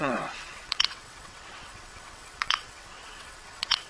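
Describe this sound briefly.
Plastic keys and centre navigation button of a Gigaset C620A cordless handset being pressed while paging through its menus: a dozen or so sharp, separate clicks, several in quick pairs.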